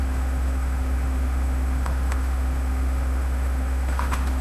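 Room tone with a steady low electrical hum, with a few faint ticks and light handling of the picture book's paper pages near the end.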